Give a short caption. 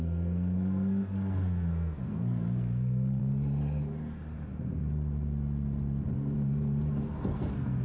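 Mazda 3's 2.3-litre four-cylinder engine pulling through the gears.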